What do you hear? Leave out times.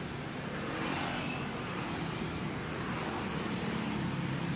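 Motorcycle engine running steadily while riding, with wind and road noise on the microphone. A few passing vehicles swell and fade.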